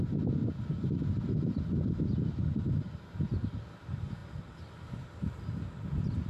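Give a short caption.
Wind buffeting the microphone in irregular gusts.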